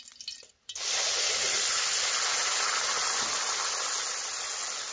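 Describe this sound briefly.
A soft hiss of liquid with scattered clicks.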